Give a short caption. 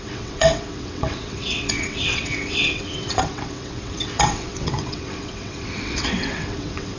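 Gin glugging out of an upturned glass bottle over large ice cubes in a glass.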